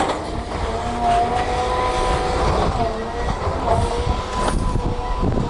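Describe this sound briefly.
Hydraulic excavator working: its diesel engine runs with a steady low rumble, a whine rises and falls as the arm swings and lowers, and there are a few sharp clanks.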